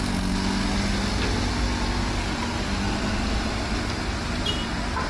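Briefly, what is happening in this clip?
Heavy diesel vehicles taking a steep hairpin bend.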